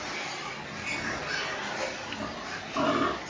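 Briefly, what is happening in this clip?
Domestic pigs in their pens calling in many short, irregular bursts.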